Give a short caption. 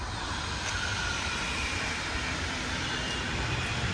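Electric light-rail train passing close by: a whine from its traction motors that glides slowly in pitch over the rumble of the running train.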